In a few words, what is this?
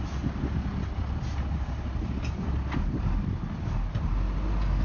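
heavy machinery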